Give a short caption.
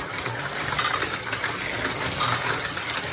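Steel marbles rolling and clicking in a steady stream through a plastic GraviTrax marble run, a continuous rattle dotted with frequent small knocks.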